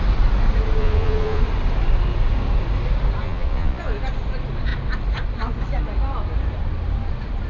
The truck is reversing ready to turn
Miaoli County, Taiwan, 9 March 2017